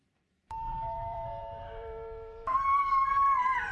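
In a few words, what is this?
dog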